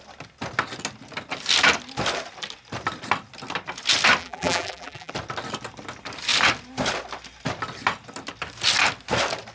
London Borough of Islington, Greater London, UK - Wendy Morris Weaving
This is a recording of Wendy Morris of the Handweaver's Studio, London, weaving on her loom. Unfortunately the recording was actually made in her home and not the noisy environment of the Handweaver's Studio and Gallery, but I don't know her exact address and so have located the sound to the studio and gallery since she is the custodian there. If there were no customers in the shop, the rhythm of her weaving would ostensibly sound very similar... at least this way you can get an idea of the sounds of Wendy Morris weaving on a floor loom!
March 2012